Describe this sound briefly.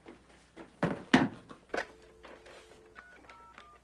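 A few knocks and rustles as rolled paper is handled on a wooden desk.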